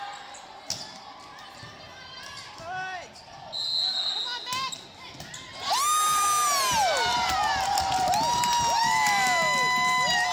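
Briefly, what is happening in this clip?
Volleyball rally in a large gym: scattered ball hits and background chatter.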